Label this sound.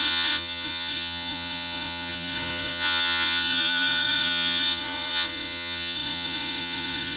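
CNC router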